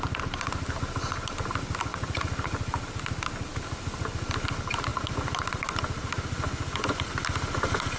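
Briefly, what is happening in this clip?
Honda CB150 Invicta's single-cylinder engine running low under the wind, with many scattered ticks of raindrops striking the camera.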